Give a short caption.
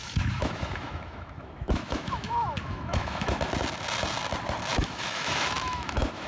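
Aerial fireworks bursting overhead: an irregular string of sharp bangs.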